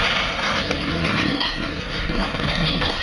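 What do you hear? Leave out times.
Wild boar grunting repeatedly in low, short calls while wallowing in a muddy pool.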